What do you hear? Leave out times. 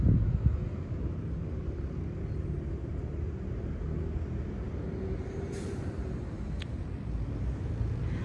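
City street traffic: a steady rumble of passing cars, buses and trucks.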